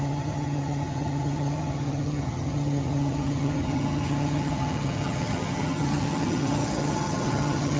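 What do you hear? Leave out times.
A water hose jet spraying the milking-parlour clusters and rail: a steady hiss with two sharp knocks.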